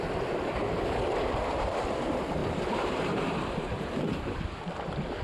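Sea waves washing, with wind buffeting the microphone, easing off near the end; one short sharp knock about four seconds in.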